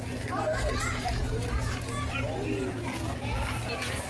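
Background voices of children playing and people talking, scattered short calls and chatter over a steady low hum.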